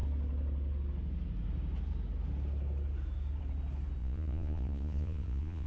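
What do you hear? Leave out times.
A fishing boat's engine running steadily, a loud, even, low-pitched hum.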